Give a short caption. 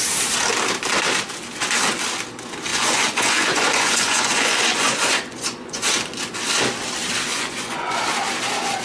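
Clear plastic film being pulled and peeled off a portable air conditioner, crinkling and crackling with many sharp rustles.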